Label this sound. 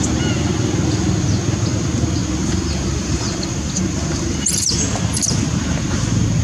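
animal call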